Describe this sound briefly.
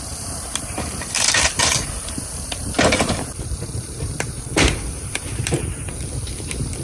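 Wood fire in a metal brazier crackling, with a scatter of sharp pops over a faint steady hiss.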